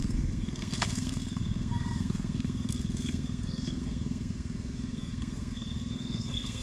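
A small engine running steadily: a low rumble of fast, even pulses. Faint high chirps are heard above it.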